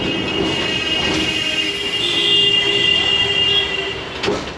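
Kolkata tram car running on its rails, with a high-pitched squeal from the steel wheels on the rails lasting about three seconds over the car's steady running noise. A single sharp knock comes near the end.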